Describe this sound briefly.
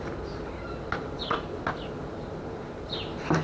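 Irregular sharp knocks and clacks of a wooden sinker mold and freshly cast lead sinkers being handled and tapped on a workbench to free the sinkers.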